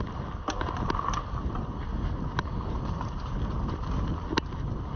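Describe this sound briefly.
Wind rumbling over the microphone and mountain-bike tyres rolling on a dirt trail, with frequent rattles and clicks from the bike over rough ground.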